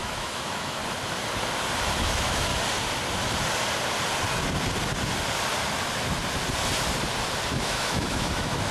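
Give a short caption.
Ocean surf breaking on a rocky boulder shore, a steady wash of waves, with wind buffeting the microphone in low gusts.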